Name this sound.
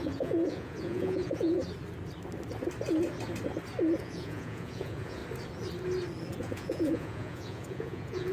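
pigeon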